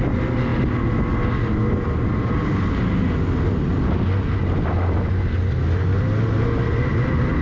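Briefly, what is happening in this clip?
Snowmobile engine running under a rider on a trail.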